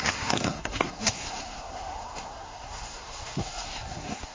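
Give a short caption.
Hitec X1 AC multi-charger giving a steady beep tone.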